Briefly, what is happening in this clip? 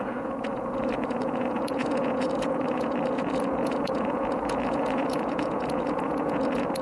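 Steady muffled rushing rumble of wind and road noise on a moving bicycle, heard through an action camera's sealed waterproof housing, with many scattered sharp clicks.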